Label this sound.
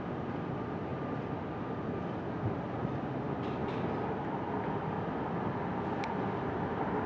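machinery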